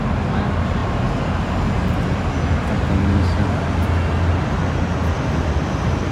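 City street traffic noise: a steady wash of vehicles with a low engine hum that is strongest in the middle.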